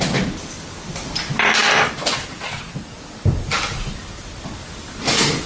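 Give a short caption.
Wire clay cutter drawn through a block of moist pottery clay and the cut slab lifted off.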